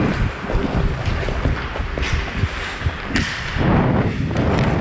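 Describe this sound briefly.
Ice hockey skates scraping and gliding on rink ice, with repeated knocks and thuds of sticks and pucks, heard close up from a skater's head-mounted camera.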